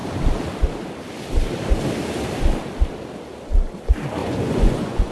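Slow, steady heartbeat, a low double thump about once a second, over the hiss of distant surf and wind that swells and eases.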